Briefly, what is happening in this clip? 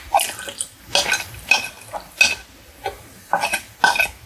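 Close-up eating sounds.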